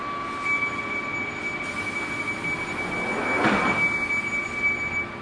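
London Underground Northern Line train's sliding passenger doors closing at a station, with a steady high-pitched door-closing warning tone that stops about four and a half seconds in. A brief rush of noise about three and a half seconds in as the doors come together.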